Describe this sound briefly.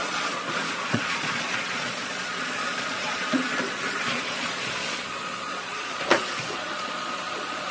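Canister vacuum cleaner running steadily with a hissing suction as its floor nozzle is pushed over wooden deck tiles, with a few sharp clicks.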